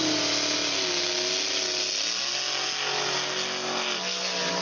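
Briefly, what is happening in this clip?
Vintage drag car's engine revved hard up and down several times at the starting line during a burnout, over a loud steady rushing hiss.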